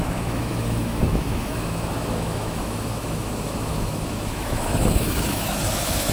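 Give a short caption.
Helicopter running close by.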